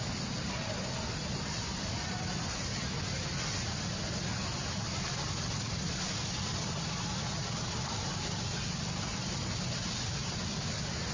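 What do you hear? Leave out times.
Steady high-pitched hiss over a low rumble.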